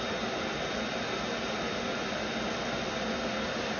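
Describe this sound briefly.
Vacuum cleaner running steadily as its hose and wand are worked over the floor: an even rushing noise with a thin, steady high whine on top.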